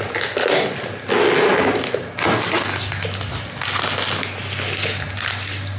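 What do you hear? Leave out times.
Irregular rustling and crinkling as a person handles a shoulder bag and a disposable face mask, over a low steady hum.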